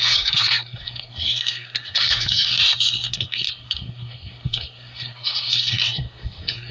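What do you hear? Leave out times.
Paper wrapper of a turon (banana spring roll) being crinkled and torn open in repeated rustling bursts, over a steady low hum.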